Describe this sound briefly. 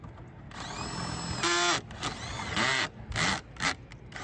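Cordless drill with a 13/32-inch bit boring a series of holes through the wooden roof sheathing to form a slot. It runs in repeated bursts, its pitch rising and falling as it speeds up and slows, with short pauses between bursts.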